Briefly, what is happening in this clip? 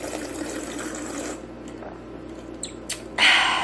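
A person drinking from a glass: sips and swallows.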